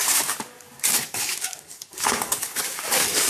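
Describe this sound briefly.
Thin plastic grocery bags crinkling and rustling as they are handled, in irregular bursts.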